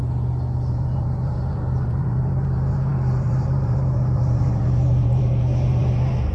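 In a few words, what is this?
car engine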